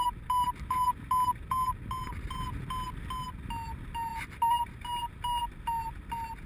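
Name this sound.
variometer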